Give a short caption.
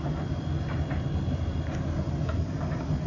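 Hotpoint Active Care heat pump tumble dryer running: a steady low hum from the drum motor and heat pump, with scattered light knocks of clothes tumbling in the drum.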